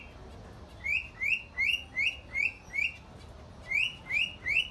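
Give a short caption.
Zebra finches calling.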